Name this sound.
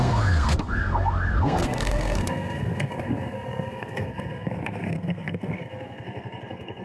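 siren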